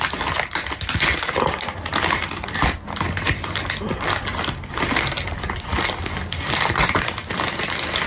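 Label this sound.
plastic bag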